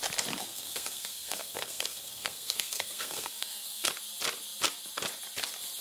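A brown paper envelope being torn open slowly by hand: an uneven run of crackling rips and paper rustles.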